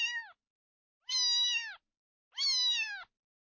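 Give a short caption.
A kitten meowing over and over.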